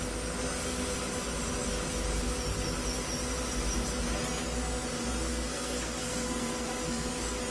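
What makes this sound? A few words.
nail drill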